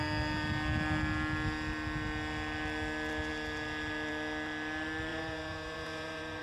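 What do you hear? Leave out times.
Radio-controlled model airplane's glow-fuel (methanol–nitromethane) engine running in flight, a steady high drone.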